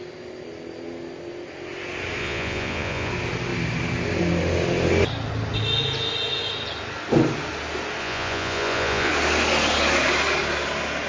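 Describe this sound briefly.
Road vehicles passing.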